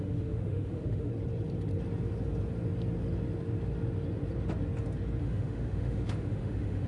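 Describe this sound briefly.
Steady drone of running rooftop refrigeration and air-conditioning equipment, with a constant mid-pitched hum over a low rumble. A few short metallic clicks from tools on the fittings.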